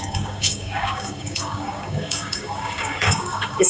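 Black mustard seeds spluttering in hot oil in a frying pan: irregular small crackles and pops, with one louder click a little after three seconds.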